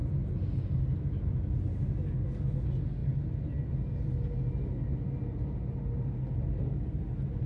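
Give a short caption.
Steady low rumble of a moving vehicle heard from inside, with faint steady tones above it and occasional light clicks.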